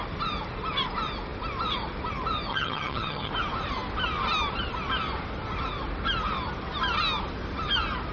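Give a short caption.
A flock of gulls calling.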